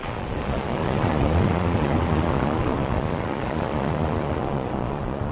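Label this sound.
ocean waves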